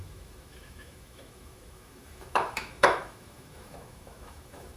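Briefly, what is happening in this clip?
Light metallic clicks and taps of small brass screws and a screwdriver on a wooden spirit level and workbench, as the level's brass end plates are screwed back on: about ten scattered short clicks.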